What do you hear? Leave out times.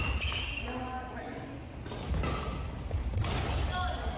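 Badminton rackets striking a shuttlecock in repeated sharp cracks through a doubles rally, echoing in a large gym. Court shoes squeak briefly on the wooden floor and footfalls thud between the shots.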